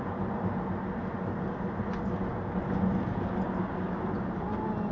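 Car driving steadily along a road, heard from inside the cabin: a steady low engine drone over tyre and road noise.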